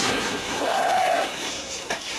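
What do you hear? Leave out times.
Skateboard wheels rolling on rough asphalt.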